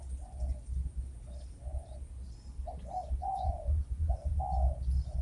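Spotted dove (tekukur) cooing faintly, a run of short, low coo notes in repeated phrases.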